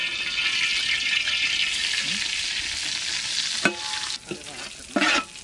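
Hand-pounded spices sizzling in hot groundnut oil in an aluminium pot, a steady frying hiss. About three and a half seconds in, a metal ladle knocks against the pot and starts stirring, scraping in short strokes as the sizzle dies down.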